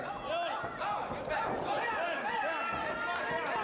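Crowd at an amateur boxing match shouting encouragement, many voices yelling over one another in short, rising-and-falling calls.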